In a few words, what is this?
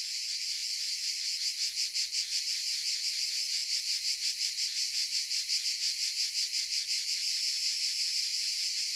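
insects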